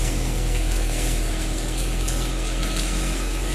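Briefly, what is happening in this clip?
Steady mechanical hum made of several held tones over a low rumble and faint hiss, from machinery running in a workshop.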